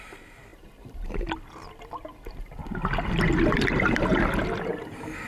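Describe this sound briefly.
A diver breathing underwater.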